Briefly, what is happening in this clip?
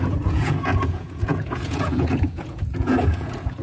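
Wet triple (trammel) fishing net rustling and pattering as it is handled and heaped on the boat, with irregular scratchy crackles and drips.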